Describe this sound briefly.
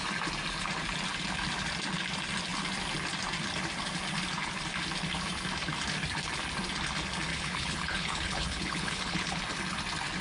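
Steady sound of running water, with a low steady hum underneath.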